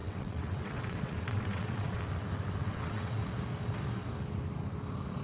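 Steady outdoor background noise: a low rumble of distant road traffic, with a faint high buzz over it.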